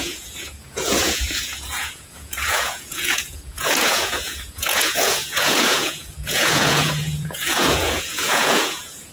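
Brooms and rakes sweeping dry fallen rubber-tree leaves: repeated crackly swishes, about one or two strokes a second.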